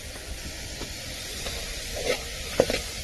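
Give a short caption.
Food frying in hot oil in a pan: a steady sizzling hiss with a few sharp scrapes and knocks of a stirring spoon against the pan.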